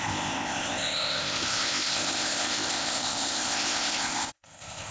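Pickup truck engine running steadily with a low hum, growing a little louder about two seconds in; the sound cuts off abruptly near the end.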